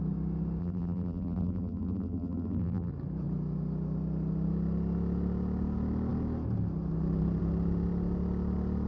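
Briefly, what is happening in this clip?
Yamaha Ténéré 700's parallel-twin engine pulling through the gears under acceleration. Its pitch climbs and drops sharply at four upshifts.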